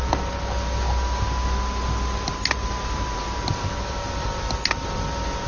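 Computer mouse clicking: two sharp clicks about two seconds apart, with a few fainter ticks, over a steady low hum.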